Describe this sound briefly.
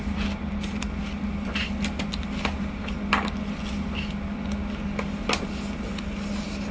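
Pages of a paperback textbook being turned and leafed through: faint irregular paper rustles and flicks, over a steady low hum.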